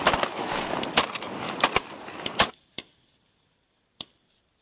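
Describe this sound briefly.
Flock of Canada geese honking as they fly in, with calls building into a dense, overlapping chorus.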